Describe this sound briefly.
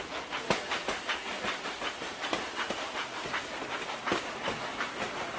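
Märklin model trains running on the layout's track: irregular clicking of small wheels over rail joints and points, a few clicks ringing briefly, over a steady rolling noise.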